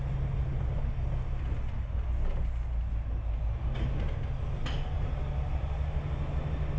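Double-decker bus engine running with a steady low drone, with two short clicks or rattles about three and a half and four and a half seconds in.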